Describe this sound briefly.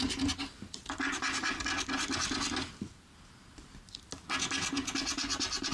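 Scratch card being scratched with a green scraper disc, rubbed quickly back and forth in rapid rasping strokes.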